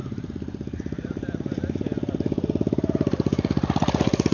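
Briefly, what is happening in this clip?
A motor vehicle's engine passing by.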